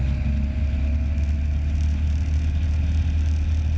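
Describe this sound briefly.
Motorcycle engine running steadily at road speed, heard from a camera mounted on the bike.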